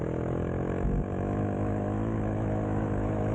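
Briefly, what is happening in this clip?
Motorcycle engine running under way.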